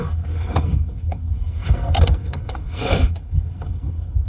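Scattered light metal clicks and clinks of a steel body-grip (Conibear-style) trap, its chain and stake rod being handled while the trap is set, with a short rustle about three seconds in.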